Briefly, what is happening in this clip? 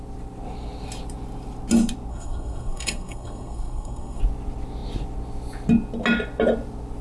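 Light metallic clinks and taps as a piston ring and piston are handled and pushed into the bore of an aluminium cylinder block. There are about seven scattered knocks.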